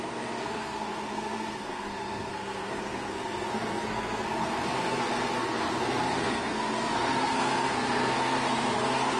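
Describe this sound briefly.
IFA W50 truck's four-cylinder diesel engine running as the truck approaches, growing steadily louder.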